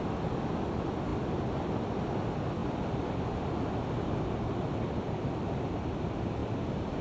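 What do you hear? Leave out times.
Steady rush of wind over the microphone of a Garmin VIRB action camera on a motorcycle riding at about 50 to 58 mph, an even roar with no distinct engine note.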